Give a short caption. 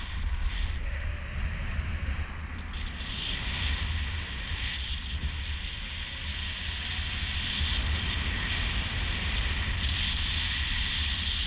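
Rushing air buffeting a camera microphone as a miniwing flies.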